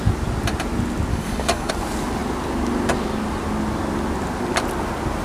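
Light clicks and knocks scattered over a low steady rumble, typical of a phone camera being handled and moved around inside a parked car.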